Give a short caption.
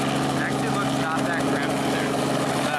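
Robinson R44 helicopter hovering and manoeuvring low over the tarmac close by: a loud, steady drone of its piston engine and rotor.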